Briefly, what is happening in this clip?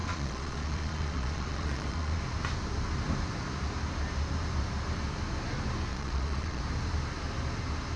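Loud, steady engine rumble in a C-17 cargo hold as an M142 HIMARS launcher truck drives down the ramp and off the aircraft.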